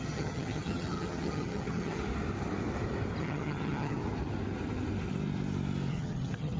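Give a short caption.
Road traffic: motorcycles and cars passing on a highway over a steady low rumble.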